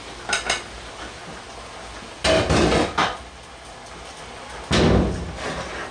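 Metal pots and pans clanking as they are set down and handled on the stove: two loud knocks about two and a half seconds apart, the first followed by a couple of smaller knocks, the second ringing out briefly.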